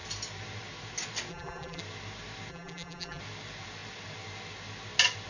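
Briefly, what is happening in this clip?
Wooden chopsticks tapping lightly against a nonstick frying pan while an omelette is worked, over a steady low hum.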